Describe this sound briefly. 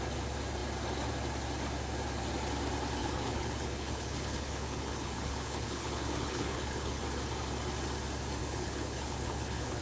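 Combine harvester engine and machinery running steadily as the unloading auger empties threshed sunflower seed.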